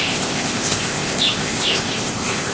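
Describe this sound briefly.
Heavy rain falling, an even steady hiss, with a few short high chirps over it.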